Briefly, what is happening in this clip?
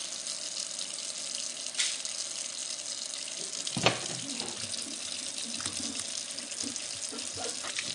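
Kitchen faucet running full onto a shotgun held in a stainless steel sink, a steady splashing rush of water.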